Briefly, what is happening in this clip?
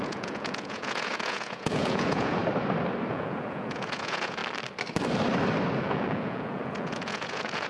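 Aerial firework shells bursting in a display.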